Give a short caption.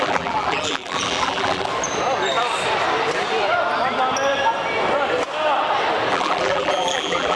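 Badminton play on a gym's hardwood courts: rackets hitting shuttlecocks and players' shoes thudding and squeaking on the floor, over steady voices echoing in a large hall.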